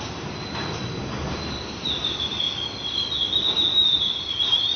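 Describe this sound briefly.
Subway train pulling into an underground station.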